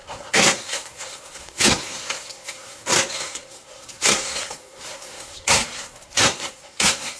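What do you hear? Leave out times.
Hand snow shovel with an orange plastic blade and an aluminium edge scraping and scooping packed snow.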